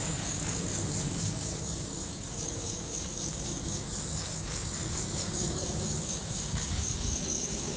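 Water from a garden hose spraying onto plants and soil, a steady patter like rain.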